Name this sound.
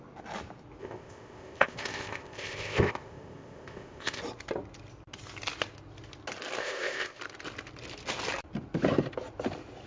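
knife chopping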